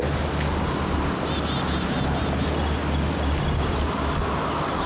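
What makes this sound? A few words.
outdoor ambience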